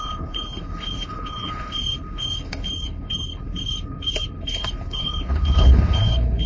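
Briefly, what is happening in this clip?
A motorhome's 300 hp Cummins turbo diesel runs with a dashboard warning chime beeping rapidly and steadily.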